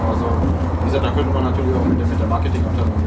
diner hannover-bielefeld
one of those guys bothering you with their cellphones, while you want to eat.
recorded apr 9th, 2009.
Hohnhorst, Germany